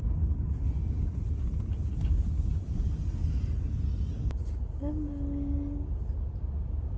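Steady low rumble of a car cabin on the move. About four and a half seconds in, a cat shut in a pet carrier gives one long, slightly rising meow.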